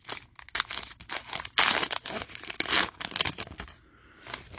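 A foil trading-card pack wrapper being torn open by hand and crinkling, with many small crackles and the loudest tear about two seconds in.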